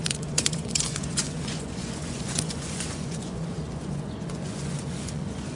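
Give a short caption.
Dry bamboo stems, twigs and fallen leaves crackling and snapping as a gloved hand pushes through a dense bamboo clump.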